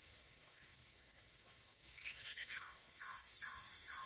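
Steady high-pitched insect chorus, with a bird calling short repeated notes over it, three in a row near the end.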